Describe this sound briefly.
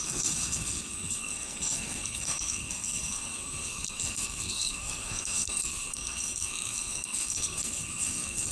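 A cat clawing and pawing at a wall of packed snow.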